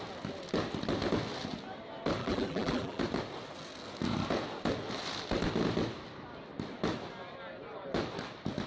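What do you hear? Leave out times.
Fireworks display: aerial shells bursting overhead in a rapid, unbroken barrage of bangs.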